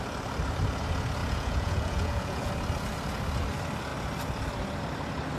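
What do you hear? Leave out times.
A few knocks and clunks of gear being packed into the open boot of a Land Rover Discovery 4, over a steady low rumble.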